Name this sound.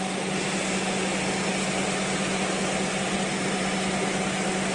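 CNC lathe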